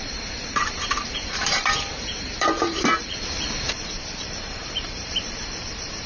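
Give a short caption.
A steady insect chorus with high, even trilling.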